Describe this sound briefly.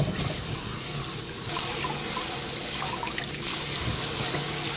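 Kitchen tap running into a stainless steel bowl in a steel sink as vegetables are rinsed by hand, with a few sharp knocks and clinks against the bowl.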